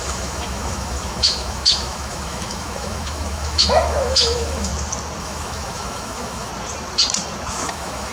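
Female ruby-throated hummingbird giving short, sharp, high chip calls, spaced a second or two apart, with a quick double chip near the end.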